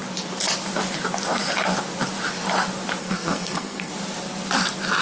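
Baby gumming and sucking on a piece of banana and his fingers: faint wet mouth smacks and clicks, with a louder smack near the end.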